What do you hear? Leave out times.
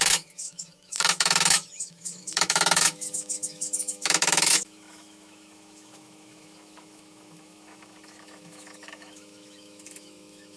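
A hammer striking a plywood strip.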